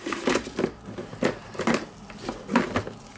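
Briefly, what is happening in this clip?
Plastic salad spinner being handled as its lid is fitted onto the bowl, giving a run of irregular plastic clicks, knocks and rattles.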